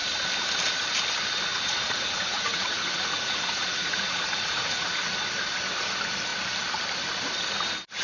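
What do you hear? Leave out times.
Steady trickling, flowing water, broken by a few brief gaps.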